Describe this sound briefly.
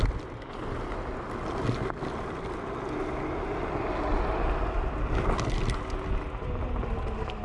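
Wind buffeting the microphone and tyre noise of a dual-motor electric scooter rolling at speed over rough pavement, with occasional sharp knocks from bumps.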